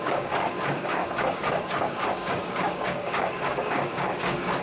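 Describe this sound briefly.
A motorized treadmill running with a steady hum.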